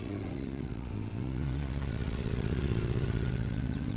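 Sport motorcycle engine, its revs falling over the first two seconds, then held at a steady note that swells slightly, loudest about three seconds in.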